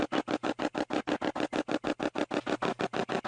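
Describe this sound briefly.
Spirit box (a 'Hack Shack' sweeping radio) scanning through stations.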